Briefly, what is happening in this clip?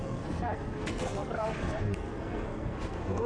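Supermarket background noise and brief indistinct voices, with the rustle and light clatter of plastic-bagged bread loaves being put into a wire shopping cart.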